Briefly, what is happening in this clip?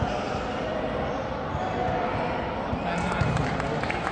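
Basketball bouncing on a hard court during a 3x3 game, over a steady din of players' and spectators' voices.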